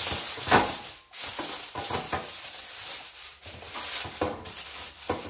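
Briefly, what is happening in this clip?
Aluminium foil crinkling and rustling as it is unfolded by hand and pressed into a metal roasting tray, a dense run of irregular crackles with a few louder ones.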